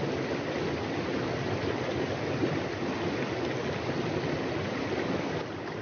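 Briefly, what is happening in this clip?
Shallow, clear stream running over rocks.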